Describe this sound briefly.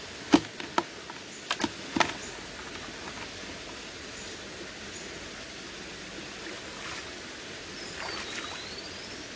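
Shallow rocky stream running steadily.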